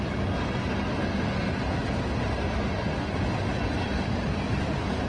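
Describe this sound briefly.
Loaded ore cars of a freight train rolling past, a steady rumble of steel wheels on the rails with a faint clickety-clack.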